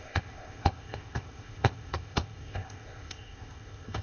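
Butcher's cleaver chopping goat meat on a wooden chopping block: a steady run of sharp chops, about two a second, some harder than others.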